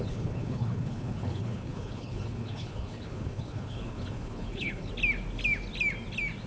Rue Leconte De Lisle, Réunion - 20200217 104728-105854 CILAOS, tourisme par hélicoptère
3 TYPES D'HÉLICOS DIFFÉRENTS À LA SUITE CILAOS, ÎLE DE LA RÉUNION.